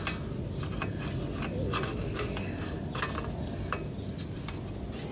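Wind rumbling on a phone microphone, with a few scattered clicks and scrapes as hands work on generator parts.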